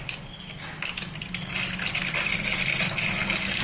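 Water poured from a steel cup into the fill slot of a Click and Grow smart garden's reservoir, a faint trickling splash that grows a little louder. A light knock near the start.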